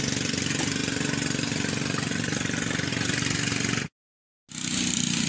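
Small rabeta motor, the long-tail engine of a wooden river canoe, running steadily under way. The sound cuts out completely for about half a second a little after three and a half seconds in, then the engine is back.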